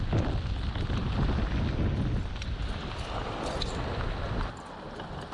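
Strong wind buffeting the microphone: a dense, loud low rumble that eases near the end.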